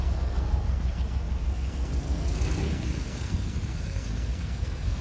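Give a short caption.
Heavy diesel engines at a roadside construction site: a Cat hydraulic excavator running while it works a gravel pile, with trucks passing on the road.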